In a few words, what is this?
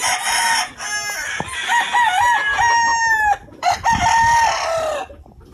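rooster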